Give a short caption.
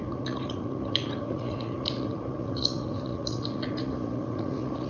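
A person chewing and biting on something held at the mouth, close to the microphone.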